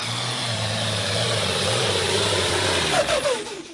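Pulling tractor's engine running hard under full load, loud with a low wavering note, then a falling whine about three and a half seconds in as it winds down, dying away near the end.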